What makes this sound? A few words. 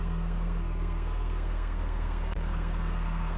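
tractor engine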